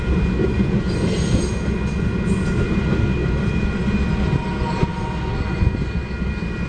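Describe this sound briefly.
Freight cars of a work train rolling through a grade crossing: steady steel-wheel rumble with clacks over the rail joints and some wheel squeal. A steady ringing from the crossing's warning bell runs beneath it.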